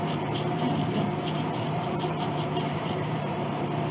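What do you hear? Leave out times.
Steady low hum of workshop background noise, with a few faint soft rubs of a damp cloth on the wooden soundboard.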